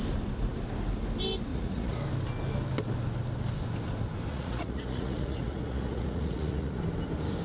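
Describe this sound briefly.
Busy city street ambience.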